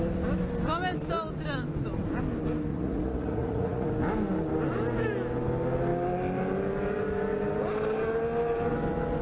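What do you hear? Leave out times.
Yamaha XJ6 inline-four motorcycle engine heard from the rider's seat at cruising speed, its pitch rising, falling and stepping with throttle and gear changes. Heavy wind rumble on the microphone underneath.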